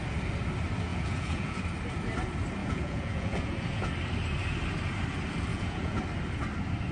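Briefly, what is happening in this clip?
West Coast Railways charter train's passenger coaches rolling past close by: a steady rumble of wheels on the rails with a faint clickety-clack.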